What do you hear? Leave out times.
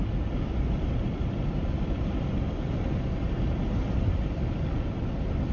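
Steady road and wind noise of a car driving on a highway, a loud, even low rumble without breaks.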